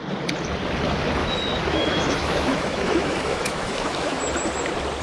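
River current rushing steadily over a riffle, an even close wash of water with a few faint ticks.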